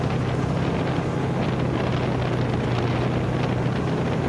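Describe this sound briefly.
UTV engine running at a steady cruise.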